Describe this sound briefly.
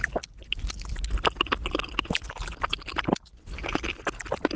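Close-miked eating sounds sped up fivefold: chewing, mouth smacks and spoon scraping on a bowl run together into a fast, dense clatter of clicks.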